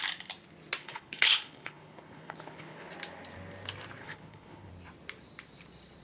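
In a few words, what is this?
tape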